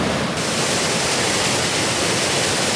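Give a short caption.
A stream in flood rushing over rocks and pouring down a waterfall: a loud, steady rush of white water.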